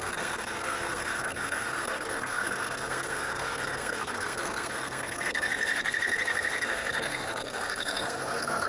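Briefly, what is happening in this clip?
Bridgeport milling machine spindle running while a half-inch two-flute end mill climb mills a full-depth slot in 6061 aluminum.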